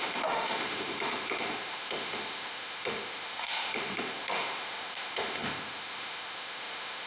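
Irregular light clicks, taps and brief scrapes of hand work at a drill press: a thin wooden stick dabbing epoxy, then a plywood plate being slid into place on the table. A few sharper knocks stand out, about a second, three and four seconds in.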